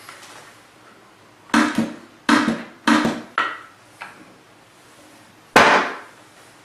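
Knocking on a wooden escape-room prop box: four sharp knocks in quick succession, a faint one after, then one louder knock about two seconds later. It is a knock pattern tapped out for the knock sensor fixed inside the box lid.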